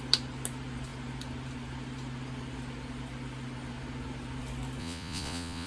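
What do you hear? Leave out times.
Soft squelching and ticks from a squeeze bottle of sauce being drizzled over an okonomiyaki, over a steady low hum.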